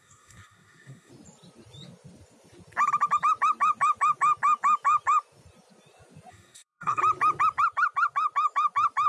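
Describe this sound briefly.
Zebra dove (perkutut) calling.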